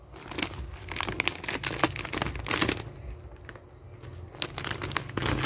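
Plastic snack-bag packaging crinkling as the packs are gripped and handled, in two spells of crackly rustling.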